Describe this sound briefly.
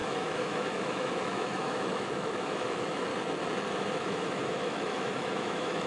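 Handheld gas torch burning with a steady, loud hiss as it heats a steel fuel tank for lead-free soldering.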